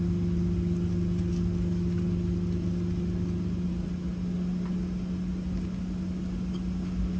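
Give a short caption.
Steady cabin hum of a Boeing 737-700 on the ground before takeoff, with its CFM56-7B jet engines at idle and the cabin air running.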